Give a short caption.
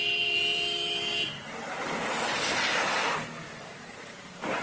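Subaru Legacy sedan's engine revving under load in two long surges as the car claws its way up a muddy forest rut, with a sharp knock between them.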